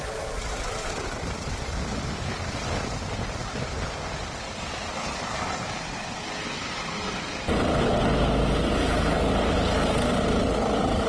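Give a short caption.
Airbus H145 twin-turbine helicopter hovering low, its rotor and engines making a loud steady noise.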